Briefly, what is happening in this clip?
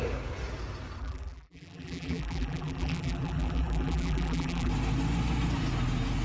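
A car engine revs up and down.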